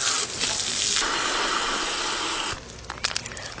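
Garden hose spray nozzle jetting water onto a mountain bike, rinsing it down before the drivetrain is degreased. The spray cuts off a little under three seconds in.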